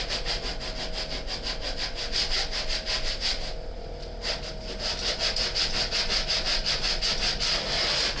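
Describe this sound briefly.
Hand sanding along the edge of a freshly routed slot in a wooden panel: rapid back-and-forth scratchy strokes, in several runs with short pauses between them.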